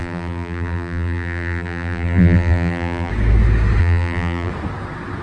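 Wind buffeting the microphone over a steady outdoor hiss, with a brief low bump about two and a half seconds in and a stronger gust a little past the middle.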